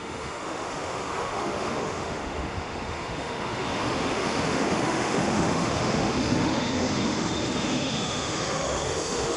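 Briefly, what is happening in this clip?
McDonnell Douglas MD-80-series jet airliner passing low on landing approach.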